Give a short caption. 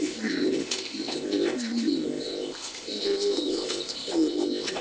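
Indian fantail pigeons cooing, a run of repeated rising-and-falling coos in two long spells. A few sharp clicks fall in the quieter stretch between the spells.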